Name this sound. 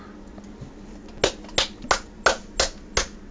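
clicks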